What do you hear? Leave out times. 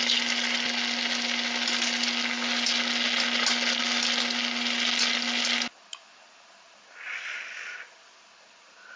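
A pot of ramyeon boiling hard on an electric cooktop: loud bubbling and crackling over a steady hum.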